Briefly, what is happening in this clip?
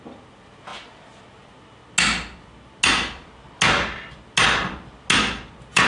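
Hammer blows forging hot steel on a swage block. A quick run of five comes first.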